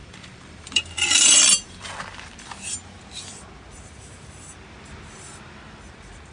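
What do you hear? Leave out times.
Clatter and clinks of a metal cooking pot being handled on a stone tabletop.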